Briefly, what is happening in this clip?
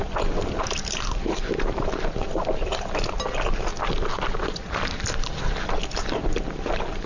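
Close-up slurping and chewing of wide, chewy Chinese glass noodles: a run of irregular wet smacks and sucking sounds.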